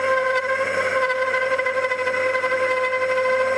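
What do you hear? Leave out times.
Proxxon mini metal lathe running with its chuck spinning.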